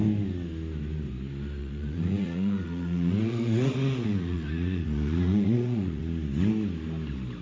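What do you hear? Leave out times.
Sport motorcycle engine revving up and falling back again and again, the throttle worked in blips while the bike is held up on one wheel in stunt wheelies.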